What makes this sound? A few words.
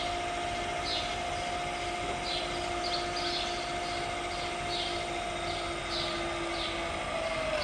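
machine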